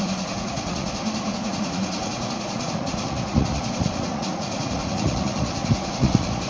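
Hands handling a GAN 356M speed cube and its velvet pouch, making rustling and a few short dull knocks, over a steady background hum.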